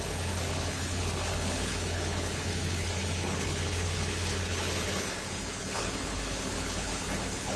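Belt-driven buffing machine running with a steady low hum, its spinning polishing wheel rubbing against an aluminium motorcycle wheel hub held to it with a continuous rushing hiss. The level drops a little about five and a half seconds in.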